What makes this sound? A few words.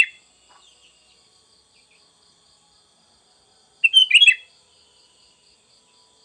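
bulbul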